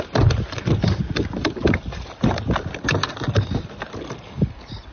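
A run of irregular knocks and thumps on a small fishing boat, several a second, loudest about half a second in and again about two and a half seconds in.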